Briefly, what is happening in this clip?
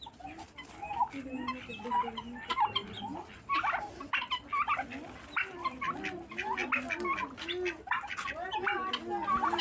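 A flock of domestic turkeys and chickens calling as they forage: many short, sharp clucks and chirps.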